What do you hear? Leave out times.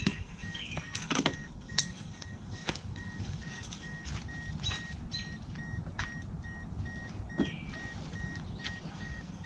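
Scattered clicks, knocks and rattles of a tie-down strap and its buckle being handled while a kayak is secured to a car's roof. Short high chirps come now and then over a faint steady high tone.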